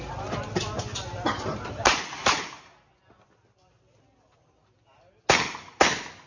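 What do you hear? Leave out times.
Pistol shots fired rapidly outdoors in quick pairs and strings of three or four, about twenty in all, each with a short echo, as a practical-shooting competitor works through a stage.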